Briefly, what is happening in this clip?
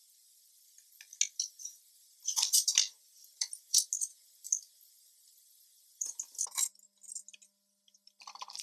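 Clamps being set on boards on a wooden workbench: repeated clicking, ratcheting squeezes of one-handed trigger bar clamps, with sharp knocks and clinks of metal clamp bars being handled.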